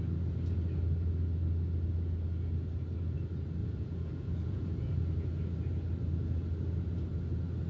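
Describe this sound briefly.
Steady low drone of a high-wing turboprop airliner's engines and propellers, heard inside the cabin in flight, with a faint steady whine above it.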